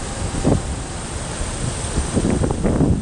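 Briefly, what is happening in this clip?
Wind blowing across the camera's microphone: a steady rushing hiss.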